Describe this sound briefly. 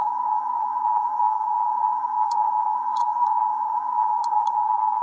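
Emergency Alert System activation.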